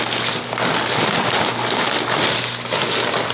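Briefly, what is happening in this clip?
Rustling and crinkling of a dry bag packed with individually bagged food as it is shoved down into a backpack, with irregular scrapes and small clicks of the fabric throughout. A steady low hum runs underneath.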